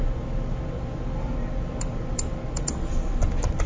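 Computer keyboard keys tapped in a few sparse, faint clicks, with a quicker run of keystrokes near the end: a password being typed at a login prompt.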